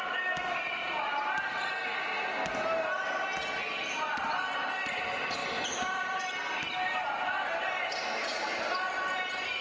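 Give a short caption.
Basketball being dribbled and bounced on a hardwood court during live play in a large indoor hall, under players' shouts and crowd voices.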